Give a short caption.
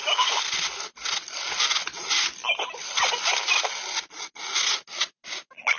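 A circuit-bent original Furby giving out glitchy, garbled, scratchy noise that stutters and cuts out abruptly again and again, with the newer blue Furby chattering along.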